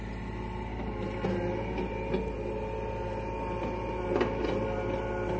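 John Deere 35G compact excavator's diesel engine running under hydraulic load, its hydraulic whine shifting in pitch as the bucket drags soil to backfill a sewer trench. A few short knocks and scrapes from the bucket in the dirt, the loudest about four and a half seconds in.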